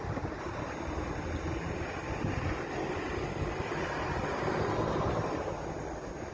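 Steady low rumble of vehicle engine noise, growing a little louder past the middle and easing near the end.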